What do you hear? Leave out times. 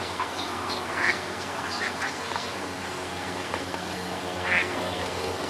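Ducks quacking.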